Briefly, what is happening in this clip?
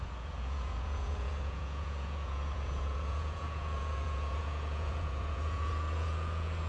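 Caterpillar 120H motor grader running while it reverses.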